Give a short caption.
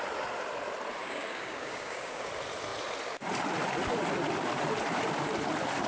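Shallow, rocky creek rushing over stones, a steady rush of water.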